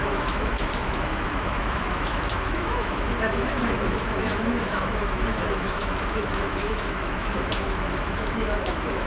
Thorn House at Park Słotwiński, Krynica-Zdrój, Polska - (654 BI) talks at thorn house
Binaural recording of talks in a round thorn house / graduation tower in Park Slotwiński.
Recorded with DPA 4560 on Sound Devices MixPre6 II.
województwo małopolskie, Polska, 26 July 2020, 13:00